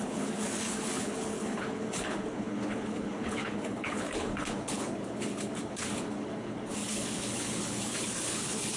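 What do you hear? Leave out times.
Kitchen clatter of dishes and utensils being handled, with a few sharp clinks early, over a steady low hum.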